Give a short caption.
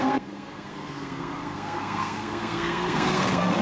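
Two drift cars, a Nissan 350Z and a Nissan Silvia, sliding in tandem: engines revving hard, rising and falling in pitch, over squealing, skidding tyres.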